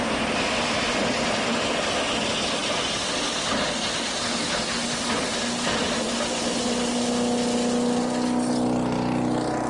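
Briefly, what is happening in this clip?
Harbor Freight gas-engine chipper shredder running steadily.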